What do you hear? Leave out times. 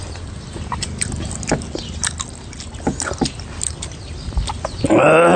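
Eating by hand from metal plates: scattered light clicks and scrapes of fingers on the plates, with chewing.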